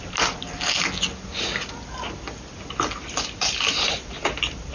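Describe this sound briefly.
Close-miked eating of a chicken drumstick: chewing, lip-smacking and meat being bitten off the bone make a run of sharp wet clicks and smacks.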